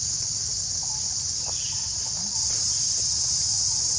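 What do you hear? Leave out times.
Steady, high-pitched insect drone.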